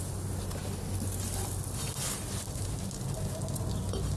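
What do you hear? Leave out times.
Metal pot lid and dial thermometer being handled with gloved hands.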